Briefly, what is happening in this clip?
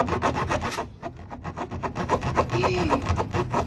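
Tire plug kit's T-handle rasp (reamer) being worked in and out of a puncture in a car tire's tread.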